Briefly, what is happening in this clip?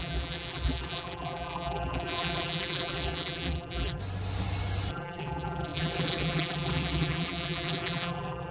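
Gravity-feed air spray gun spraying paint in four hissing bursts.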